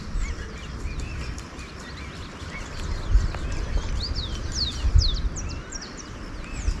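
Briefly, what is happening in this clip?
Outdoor ambience at a pond: wind rumbling on the microphone.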